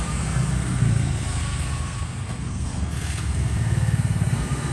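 Low rumble of motor vehicle engines passing, swelling about half a second in and again around three and a half seconds in.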